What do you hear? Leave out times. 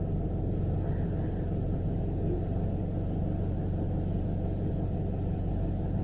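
Honeybees buzzing en masse over an opened hive: a steady, low drone.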